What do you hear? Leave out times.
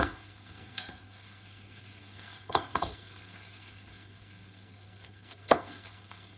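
Knife cutting the tops off jalapeños on a plastic cutting board: about half a dozen sharp knocks at irregular intervals as the blade hits the board, over a steady low hum.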